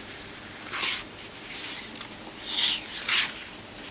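Paper pages of a sticker book being turned by hand: a few soft swishes and rustles of paper sliding and flipping.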